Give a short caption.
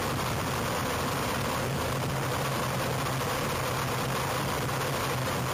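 Loud, steady rumble of a downhill gravity cart (cariolo) on ball-bearing wheels rolling fast over coarse asphalt, heard from on board the cart. The pitch holds steady with no rise and fall through the bend.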